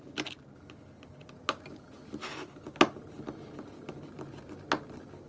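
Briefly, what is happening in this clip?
Small plastic and metal parts of a camera's LCD screen assembly and a precision screwdriver being handled on a tabletop: scattered sharp clicks and taps, a couple much louder than the rest, over faint room tone.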